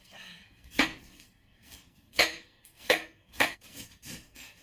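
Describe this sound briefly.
Kitchen knife slicing the skin off a pineapple and knocking down onto a wooden chopping board: about seven sharp, irregularly spaced knocks with softer cutting sounds between them.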